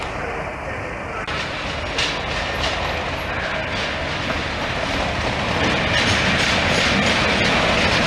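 Class 37 diesel locomotive, English Electric V12-engined, approaching slowly over pointwork with a train of coaches. Its engine and the wheels clicking over the rail joints grow steadily louder as it draws near.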